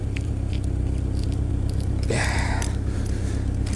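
Office knife cutting into cold-stiffened tyre rubber: a few faint ticks, then a short scraping rasp a little over two seconds in, over a steady low hum.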